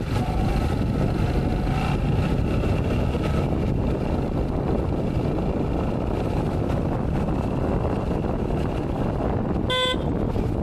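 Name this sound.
motorcycle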